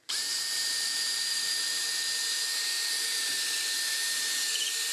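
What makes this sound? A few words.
drill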